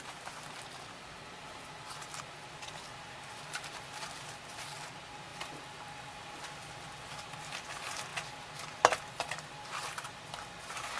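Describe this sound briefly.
Fried beancurd puffs being tipped from a steel bowl into a stainless steel pot, with scattered clinks and clatters of metal bowl against pot over a steady hiss.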